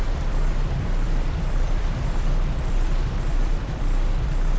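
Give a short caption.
Passenger ferry's engines running with a steady low drone under a wash of water and wind noise.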